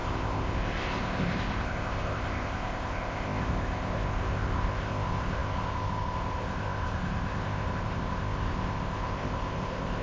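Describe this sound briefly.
U650 tractor's four-cylinder diesel engine running steadily under load.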